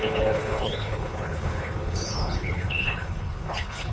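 Birds chirping in short, high notes and quick downward sweeps. A lower call with several stacked tones sounds in the first second, all over a steady low hum.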